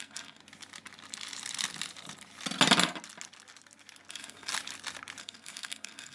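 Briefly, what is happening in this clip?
Plastic courier mailer bag being crinkled and torn open by hand: continuous crackling of thin plastic with several sharper, louder crackles.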